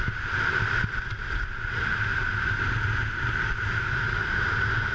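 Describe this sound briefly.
Wind rushing over an action camera's microphone at skiing speed, with the skis' edges scraping and chattering on hard-packed snow through the turns.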